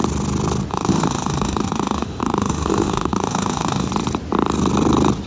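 A domestic cat purring loudly right up against the microphone, in stretches of about a second broken by short pauses for breath.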